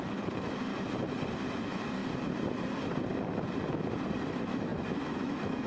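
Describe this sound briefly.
Irish Rail 071 class diesel locomotive, an EMD 12-cylinder two-stroke, running under way, heard from an open train window: a steady loud drone of engine, wheels and rushing air.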